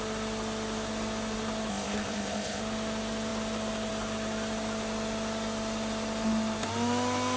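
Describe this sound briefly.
Countertop blender motor running steadily, blending a thick homemade hair-treatment mixture.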